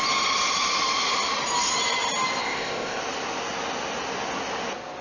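Steel train wheels squealing in long, steady high tones over rolling rail noise. The squeal fades out about two and a half seconds in, and the rolling noise drops off near the end.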